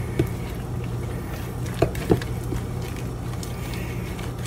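A few faint, soft knocks and clicks from kitchen items being handled, over a steady low hum.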